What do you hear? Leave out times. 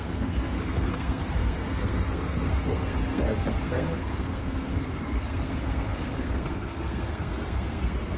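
Steady low rumble in a pickup truck's cab.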